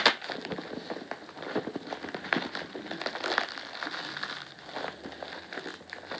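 Parcel packaging crinkling and crackling as it is pulled open by hand: a dense, irregular run of small crackles, with two sharp louder ones right at the start.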